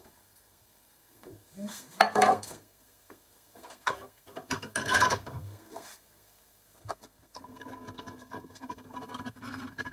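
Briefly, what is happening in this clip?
Metal lathe carriage parts being handled and fitted by hand: scattered clinks and knocks of metal on metal, with two longer stretches of scraping and rubbing.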